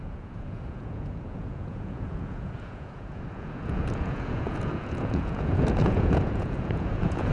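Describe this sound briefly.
Wind buffeting the microphone outdoors.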